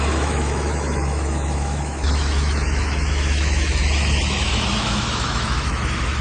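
Road traffic on a wet, slushy street: a compact wheel loader's diesel passes close, then cars drive by, with a steady low rumble and a constant rushing noise. The noise gets louder about one and a half seconds in.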